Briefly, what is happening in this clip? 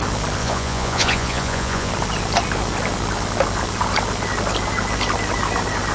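Small splashes and water lapping as fish strike at figs floating on a river, with a few short chirping calls, over a low steady hum.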